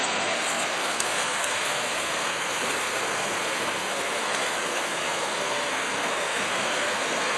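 Steady wash of ocean surf breaking on a beach, an even hiss with no let-up.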